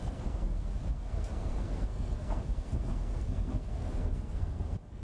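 A train running, heard from on board: a steady low rumble and rattle of the moving carriage. The noise drops briefly near the end.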